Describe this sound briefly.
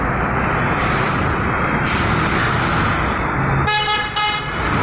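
Steady traffic noise of a busy street, with engines running.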